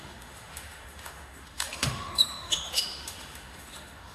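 Table tennis ball: a sharp knock about two seconds in, then three or four quick pinging bounces on a hard surface about a third of a second apart, with faint ball ticks before them.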